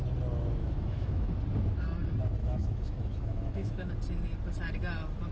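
Steady low rumble of a car's engine and tyres heard inside the cabin while driving, with brief snatches of quiet talk.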